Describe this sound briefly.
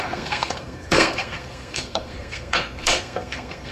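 The clear front cover of an inexpensive wall clock being pressed back onto the case rim, snapping into place with a series of sharp clicks at irregular intervals.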